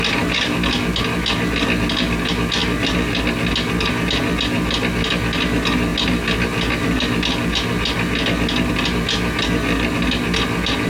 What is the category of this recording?
Sound effects > Other mechanisms, engines, machines